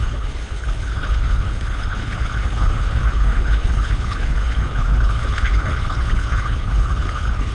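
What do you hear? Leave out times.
Water rushing and splashing along the hull of a small sailboat under way, with a steady low wind rumble on the microphone.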